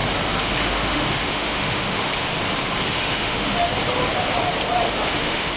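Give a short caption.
Steady rain falling on rooftops: an even, unbroken hiss.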